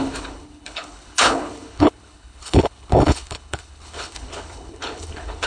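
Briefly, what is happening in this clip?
US General steel tool cart being handled: a long run of sharp metal knocks, clacks and clunks, with drawers sliding open and shut.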